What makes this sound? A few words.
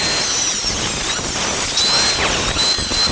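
angle grinder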